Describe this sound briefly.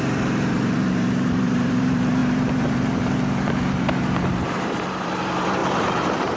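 Car engine and exhaust droning at a steady highway cruise, mixed with road and wind noise from a moving car.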